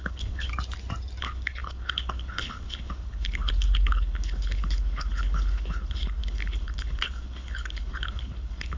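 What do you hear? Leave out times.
A small dog chewing and gnawing raw chicken held in a hand, with irregular clicks of its teeth and jaws throughout.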